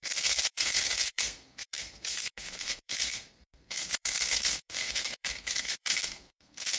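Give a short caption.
X-Man Tornado 3x3 speed cube being turned fast in its first turns out of the box.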